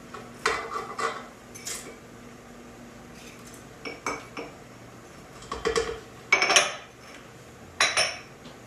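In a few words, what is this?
mixing bowl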